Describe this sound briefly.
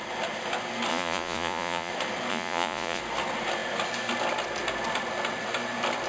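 Sanches Blanes metal shaper running, its ram stroking back and forth with a rhythmic clatter of fine clicks and a low repeating pulse over a steady high whine from the drive.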